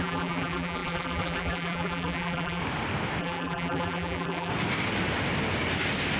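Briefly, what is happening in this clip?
Busy city road traffic: trucks, cars and motorcycles passing with steady engine and tyre noise.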